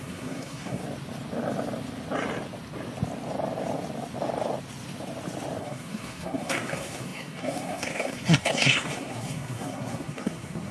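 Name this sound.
puppy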